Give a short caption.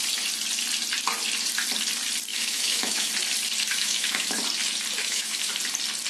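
Whole quail deep-frying in hot oil in a wok: steady sizzling and crackling.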